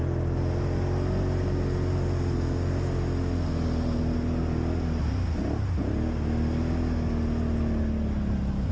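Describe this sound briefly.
Can-Am ATV engine revving hard under load through deep mud water.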